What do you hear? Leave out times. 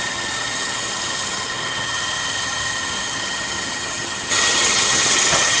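Radio-controlled model helicopter in flight: a steady high-pitched whine from its motor and rotors, wavering slightly in pitch as it manoeuvres.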